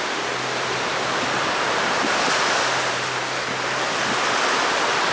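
Small waves breaking and washing up a sandy, rocky beach: a steady surf hiss that swells and eases gently, with some wind on the microphone.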